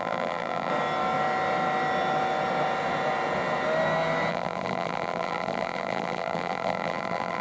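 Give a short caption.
Bosch kitchen mixer's motor running with the dough hook whipping heavy cream.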